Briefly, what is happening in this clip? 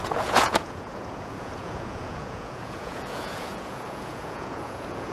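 Steady wind and surf noise, cut by sharp snaps of a karate gi on fast strikes.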